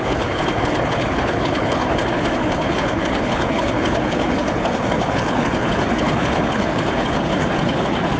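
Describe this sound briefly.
A British Rail Class 50 diesel locomotive's English Electric 16-cylinder engine running as it moves slowly past with a rake of coaches, with the coach wheels clicking over the rails.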